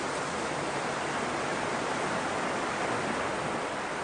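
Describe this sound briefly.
Small waves breaking and washing up a flat sandy beach.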